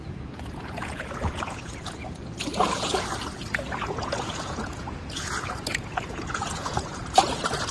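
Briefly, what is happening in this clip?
Kayak paddle strokes.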